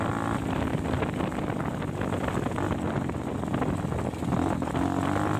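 DTM 150 dirt bike engine running as it rides along, steady and loud. Its note stands out clearer and higher near the start and again about five seconds in, over a rough rumbling noise.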